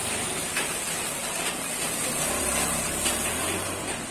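Rain-soaked street ambience: a steady hiss of rain and water, with a motor vehicle's engine humming low from about two and a half seconds in.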